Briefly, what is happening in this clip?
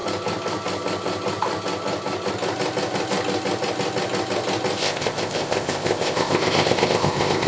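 CNY E960 computerised embroidery machine stitching a design: rapid, even needle strokes over the steady whine of its motors.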